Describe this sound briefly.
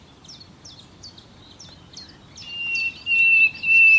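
Common nightingale singing.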